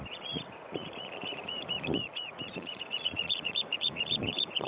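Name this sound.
surf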